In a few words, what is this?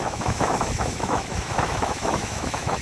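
motorboat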